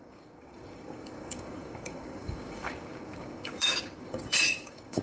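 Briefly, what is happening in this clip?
Metal spoon scraping and clinking on a plate while scooping up rice, in irregular short strokes with pauses between.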